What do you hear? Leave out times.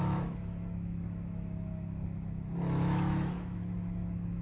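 Straight-piped Dodge Charger Scat Pack's 392 Hemi V8 droning steadily at cruise, heard from the driver's seat. Four short, loud bursts of throttle break in.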